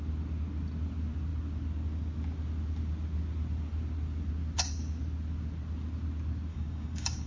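Steady low rumble of an indoor shooting range's air handling, with two sharp cracks about two and a half seconds apart, the first about four and a half seconds in.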